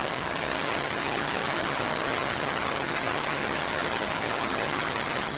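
Rainforest ambience: a steady, even rushing hiss that cuts in suddenly just after the start.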